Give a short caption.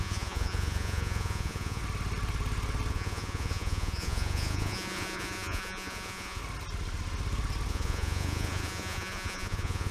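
BMW E46 330xi's front driveshaft and U-joint spinning with the engine running in gear on jack stands, heard from under the car: a steady loud drivetrain rumble.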